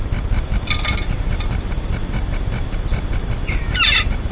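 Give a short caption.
Crow-family birds giving short, faint calls.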